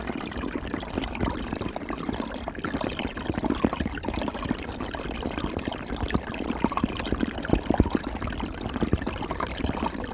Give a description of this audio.
Dual MS recording of water flowing over rocks down a small cascade combined with hydrophone recording from the frozen surface of the pool into which the water is flowing.